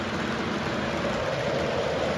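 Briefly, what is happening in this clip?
Three-rail model train running on tubular track.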